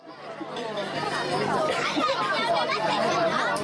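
Several people talking over one another, a babble of conversation that fades in from silence over the first second.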